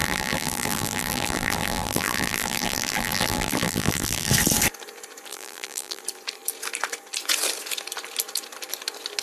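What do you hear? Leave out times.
Close-miked eating.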